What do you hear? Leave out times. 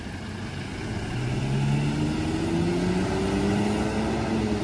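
Diesel city bus pulling away from a stop.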